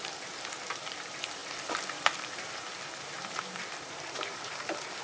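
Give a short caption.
Chopped spring onions sizzling in hot oil in a pan, an even hiss with many small sharp crackles.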